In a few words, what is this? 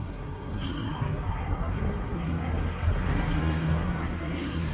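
traffic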